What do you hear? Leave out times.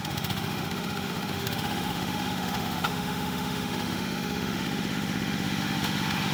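Kubota walking tractor's single-cylinder diesel engine running steadily under load as it hauls its cage wheel through paddy mud, with a few sharp clicks and knocks.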